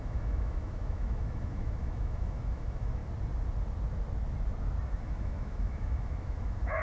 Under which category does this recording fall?
Soundscapes > Nature